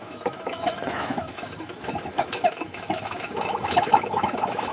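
Diesel fuel spurting and splashing into a cut-open plastic bottle from the outlet pipe of a hand-turned SMD tractor-engine oil pump. The splashes are faint and irregular, and grow busier about three seconds in as the pump is turned faster.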